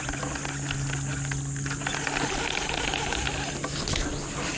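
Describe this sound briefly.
Knocks and handling noises of an angler working in a fishing boat.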